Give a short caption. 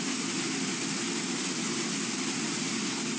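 Brooks Falls: the steady, unbroken rush of the river pouring over the falls.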